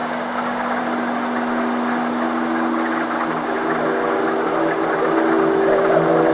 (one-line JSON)
{"title": "Stockbridge, VT, USA - woodfrogs&wind", "description": "through an open window, a cool evening breeze plays a ukulele as a choir of woodfrogs sing along.", "latitude": "43.71", "longitude": "-72.73", "altitude": "476", "timezone": "Europe/Berlin"}